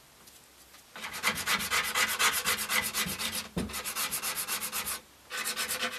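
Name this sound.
paint scraper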